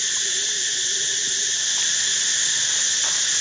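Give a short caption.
Steady, high-pitched drone of an insect chorus in the forest, with scattered faint clicks and crackles.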